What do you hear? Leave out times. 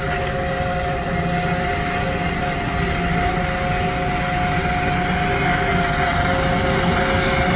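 Diesel engines of a farm tractor and a JCB backhoe loader working under load as the sugarcane-laden trolley is hauled and pushed up the track.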